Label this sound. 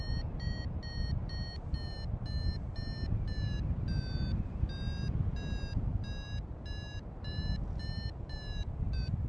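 variometer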